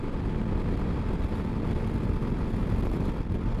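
Steady riding noise from a VOGE 300 Rally cruising at about 80 km/h, its single-cylinder engine held near 5,300 rpm, with wind rushing over the microphone.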